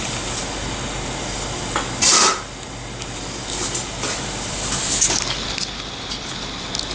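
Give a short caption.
Steady low hum of a small restaurant room.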